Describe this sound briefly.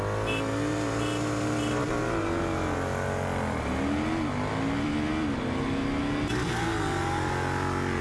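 Several motorcycle engines revving together at the line.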